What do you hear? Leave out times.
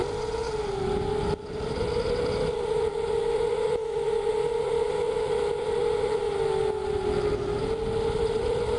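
Whine of an RC aircraft's electric motor and propeller heard through the onboard camera.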